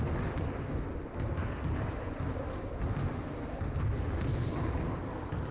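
Basketball bouncing on an indoor court during a game: irregular thuds a fraction of a second to about a second apart, with short high squeaks between them over the hall's low rumble.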